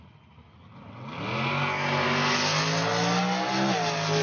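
Drag racing car's engine launching and accelerating down the strip: a loud engine note that comes in about a second in and climbs steadily in pitch, then drops suddenly near the end and carries on at a lower, steadier pitch.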